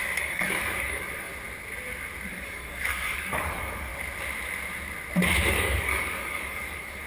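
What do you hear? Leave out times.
Ice hockey rink sounds: skates scraping on the ice, broken by a few sharp knocks.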